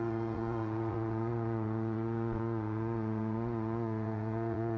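Cruise ship MSC Opera's horn sounding one long, unbroken blast, a deep steady tone rich in overtones, given as a collision warning.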